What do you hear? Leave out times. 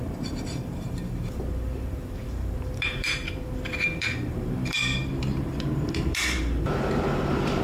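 Hammer tapping on the steel case of an old lock.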